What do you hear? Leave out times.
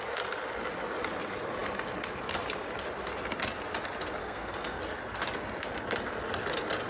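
O gauge model train running on three-rail track: a steady motor hum with many irregular clicks from the wheels over the rail joints.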